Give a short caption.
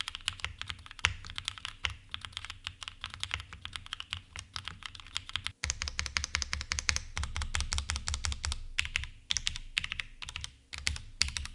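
Continuous fast typing on a Matrix 6XV 3.0 Corsa mechanical keyboard with lubed Cherry MX Black Hyperglide linear switches, foam-dampened plate and GMK keycaps: a dense patter of keystrokes.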